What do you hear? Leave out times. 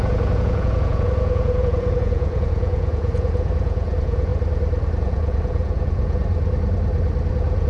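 Motorcycle engine idling steadily, with a humming tone that swells and fades several times.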